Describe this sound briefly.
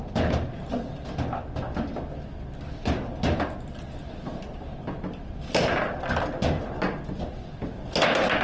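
Foosball table in play: a steady patter of clacks and knocks as the hard ball is struck by the figures and the rods are worked, broken by about five much louder sharp cracks of hard shots and impacts.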